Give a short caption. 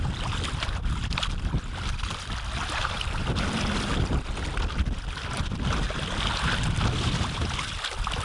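Wind buffeting the microphone, with the splashing of bare feet wading through shallow water.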